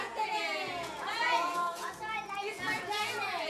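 Children's voices, excited overlapping chatter and exclamations with no clear words.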